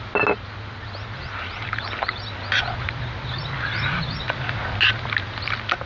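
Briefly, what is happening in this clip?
Water poured from a steel cup into a yellow paste in a stainless steel bowl.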